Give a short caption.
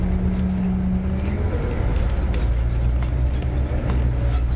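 SEPTA city bus heard from inside at the front while driving through city streets.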